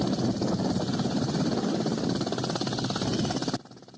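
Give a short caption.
Westland Sea King helicopter running close by on the ground: its twin turboshaft engines and main rotor make a loud, dense, steady noise.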